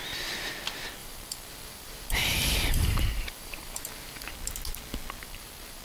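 Several computer mouse clicks, one sharper click near the end, with a heavy breath into the microphone about two and a half seconds in, the loudest sound, and a softer breath near the start.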